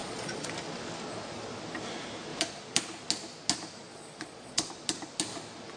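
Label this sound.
brake-pipe valve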